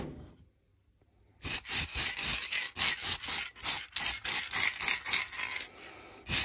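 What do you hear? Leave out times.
Aerosol can of hobby spray paint hissing in long bursts.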